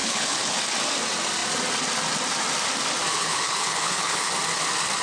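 Water running steadily from a bathtub tap into a partly filled tub.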